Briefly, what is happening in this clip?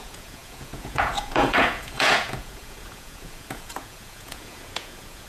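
Metal lid of a paint tin being pried off with a hand tool.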